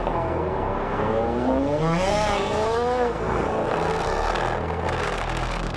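McLaren sports car's twin-turbo V8 accelerating hard away, its pitch climbing, falling back at a gear change about two seconds in, and climbing again before fading as the car pulls away.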